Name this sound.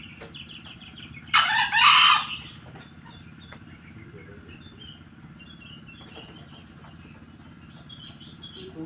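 junglefowl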